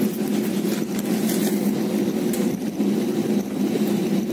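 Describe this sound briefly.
Airliner engines heard from inside the cabin: a steady drone with a low, even hum as the plane rolls along the runway.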